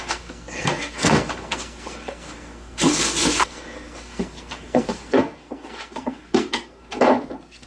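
Kitchen doors and containers being handled while fetching food: a string of separate knocks and clunks, with a longer rustling scrape about three seconds in.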